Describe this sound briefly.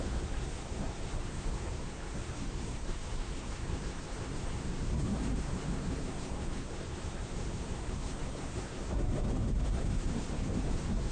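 Recorded rainstorm.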